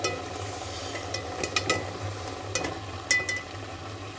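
Green masala paste sizzling in hot oil in a steel pot, with several sharp metallic clinks of a steel ladle and a strainer against the pot as minced meat is added, some leaving a short ring. A low steady hum runs underneath.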